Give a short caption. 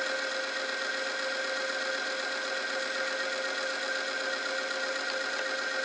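Oil friction-test machine running under lever-arm load: its electric motor spins a steel ring against a test sample lubricated with 10W-40 engine oil heated to 100°C, making a loud steady whine with several held tones.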